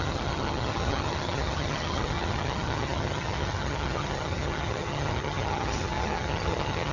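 Yutong ZK6128H coach's diesel engine running as the bus pulls slowly forward, a steady low rumble.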